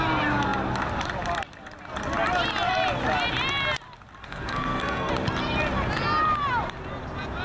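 Several high-pitched voices shouting and calling out across a youth soccer field, overlapping one another. The sound drops out abruptly twice, about one and a half and four seconds in.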